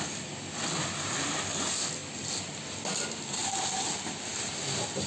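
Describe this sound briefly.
Packaging being handled: a folded light stand slid out of its long cardboard box, its plastic wrapping rustling and crinkling.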